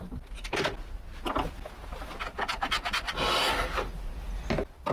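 Hands handling a bar clamp and a wooden joint on a workbench: a few light knocks and clicks, and a short rubbing scrape a little past three seconds in, the loudest sound.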